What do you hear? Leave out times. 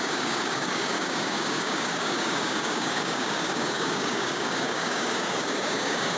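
Stream water cascading over rocks in a small waterfall, a steady rushing splash that does not change.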